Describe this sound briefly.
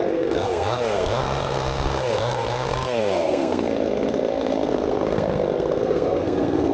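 Chainsaw running throughout at high revs. Several times its note falls away and climbs back, as the engine is loaded by cutting through branches.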